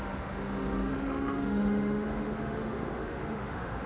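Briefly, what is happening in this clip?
Steady road traffic noise.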